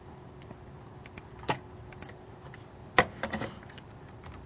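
Computer keyboard and mouse clicks: a handful of separate sharp clicks and taps, the loudest a little past three seconds in with a short cluster right after, over a faint steady hum.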